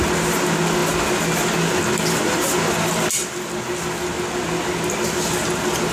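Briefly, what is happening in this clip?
Eating with the hands from stainless steel plates: fingers mixing and scraping rice and fish curry against the steel, with a few sharp clinks of the plates. A steady low hum runs underneath.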